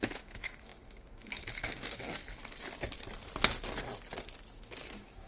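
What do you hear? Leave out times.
Clear plastic protective film being peeled off a hard plastic toy playset, crinkling and tearing in irregular spells.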